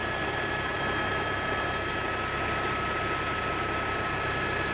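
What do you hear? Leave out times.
Helicopter in flight heard from inside the cabin: a steady, dense engine and rotor noise with a high, even whine over it.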